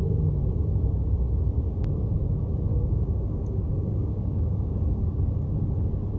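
A steady low rumble of outdoor background noise with no distinct events, and one faint click about one and a half seconds in.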